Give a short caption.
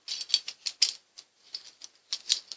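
Plastic pom-pom maker clicking and rattling in the hands as yarn is wound around its arm: a run of irregular light clicks.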